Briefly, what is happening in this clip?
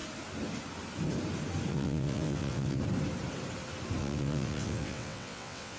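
Steady rain with a rolling rumble of thunder.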